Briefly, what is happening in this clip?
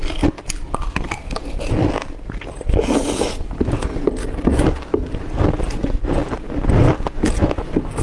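Close-miked chewing and crunching of shaved buckwheat ice: a dense, steady run of rapid crackles, with a metal spoon scooping ice from the tray at times.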